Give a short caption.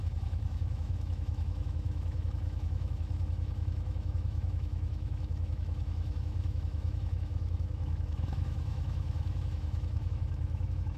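Four-wheeler ATV engine running steadily at low revs in a low crawl gear, pulling slowly through a deep mud hole.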